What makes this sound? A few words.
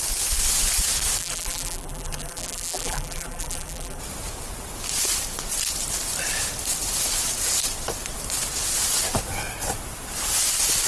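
stone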